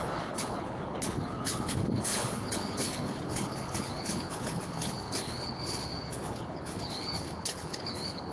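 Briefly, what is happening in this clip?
Slow-rolling rail cars clicking and clacking irregularly over the track.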